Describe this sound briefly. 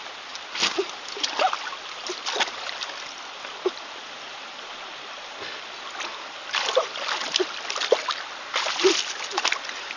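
Hands splashing and groping in a shallow, rocky stream, with many small plops and splashes over the steady trickle of running water.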